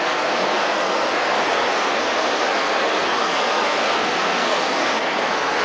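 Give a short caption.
Loud, steady rushing hiss on a film soundtrack.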